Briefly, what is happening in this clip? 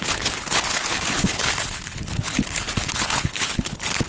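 Newspaper rustling and crinkling as sheets are folded and wrapped around sweet potatoes, with many sharp crackles of the paper.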